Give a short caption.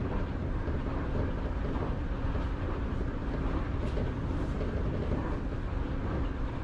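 Nankai airport express electric train running at speed, heard from just behind the driver's cab: a steady rumble of wheels on the rails with a low even hum and a few faint clicks over the rail joints.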